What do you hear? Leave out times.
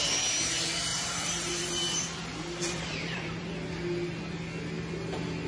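Shop-floor machinery noise.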